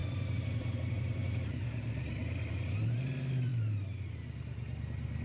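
Supercharged V8 of a 1969 Chevrolet Camaro pro street car running at low speed, blipped once about two and a half seconds in so the pitch rises and falls, then a little quieter as the car pulls away.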